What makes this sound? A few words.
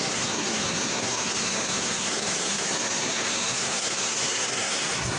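waterfall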